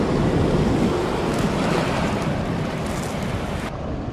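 Small waves washing up on the shore, with wind buffeting the microphone. Near the end the sound turns duller and a little quieter.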